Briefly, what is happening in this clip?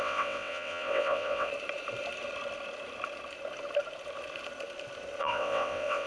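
Underwater sound picked up by a camera on a speargun.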